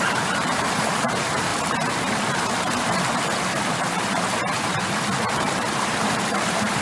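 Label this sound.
stream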